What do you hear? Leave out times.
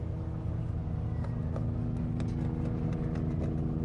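Steady low machine hum.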